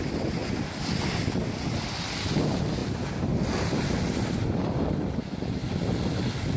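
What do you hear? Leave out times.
Rough sea surging in and splashing against a seawall's timber piles, with waves breaking several times. Strong wind buffets the microphone throughout.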